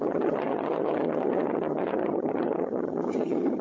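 Wind buffeting the microphone: a loud, steady rushing noise with a gusty flutter.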